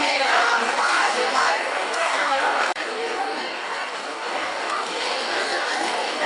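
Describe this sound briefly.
A large crowd of women's voices chattering and calling out all at once.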